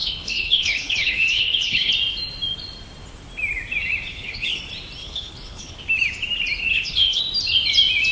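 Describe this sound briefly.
Songbirds singing.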